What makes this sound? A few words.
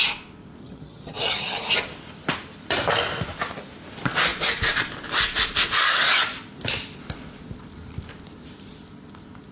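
knife cutting dough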